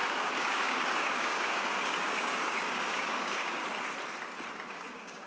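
Audience applauding, a steady patter of many hands clapping that dies away over the last second or two. A single sharp knock comes just before the end.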